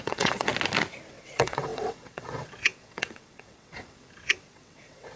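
A plastic crisp packet being handled: about a second of dense crinkling, then a few separate sharp crackles as the bag is shifted in the hands.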